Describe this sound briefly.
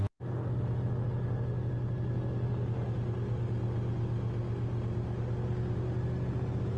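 Small airboat's V8 engine and propeller running steadily and loudly.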